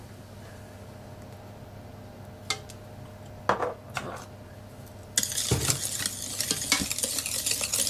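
A few light clicks as melted butter is poured into the egg-yolk mixture. About halfway through, a steady scraping swish starts as the batter is stirred in a plastic mixing bowl.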